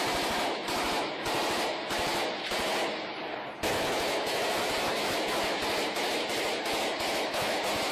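Heavy close-range automatic gunfire from several rifles and machine guns, shots overlapping in a dense rattle. Short breaks come in the first few seconds, then the fire runs unbroken from about four seconds in.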